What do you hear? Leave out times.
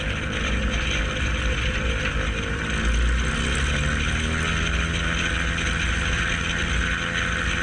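Piper Lance's piston engine and propeller running steadily.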